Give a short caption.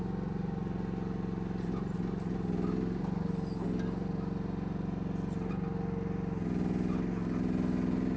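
Kymron YH14 mini excavator's engine running steadily while the machine digs a trench with its boom and bucket.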